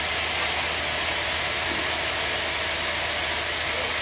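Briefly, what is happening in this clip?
Sawmill band saw machinery running with a steady mechanical hum and hiss.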